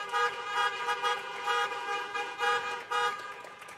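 Many car horns honking at once in overlapping short and long blasts, an audience sounding horns as applause, thinning out near the end.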